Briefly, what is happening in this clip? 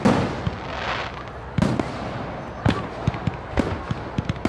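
Fireworks going off.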